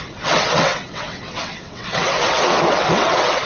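Packaging being handled: a few short rustles and knocks, then a longer, louder rustle in the second half.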